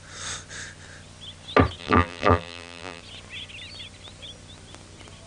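Three quick knocks on a wooden door, about two seconds in.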